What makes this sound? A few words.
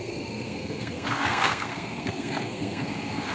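furnace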